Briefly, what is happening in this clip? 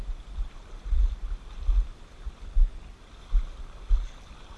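Wind buffeting an action-camera microphone in irregular low rumbling gusts, over the faint rush of a flowing river.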